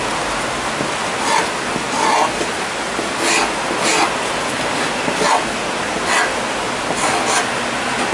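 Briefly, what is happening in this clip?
Ink pen scratching across drawing paper.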